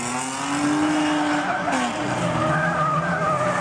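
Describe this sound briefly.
Several rear-wheel-drive stock car engines racing at once, their notes overlapping and revs rising and falling as the cars run through the bend.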